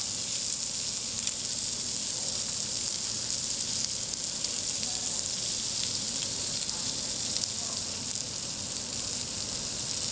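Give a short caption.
Food sizzling steadily on a hot cast-iron cauldron lid, with a few faint ticks.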